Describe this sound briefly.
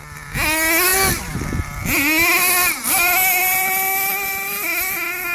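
Axial .32 two-stroke nitro engine in a Thunder Tiger Monster GT 4.6 RC monster truck, revving up and down in three short bursts of throttle.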